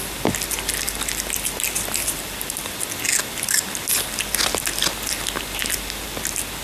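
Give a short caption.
Cat chewing diced raw cucumber: a string of irregular crunches.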